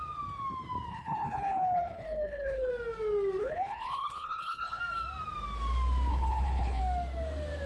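Fire truck's siren wailing, heard from inside the cab: a long falling glide, a quick rise about three and a half seconds in, then another long fall. Under it the truck's engine rumbles, louder from about five and a half seconds in.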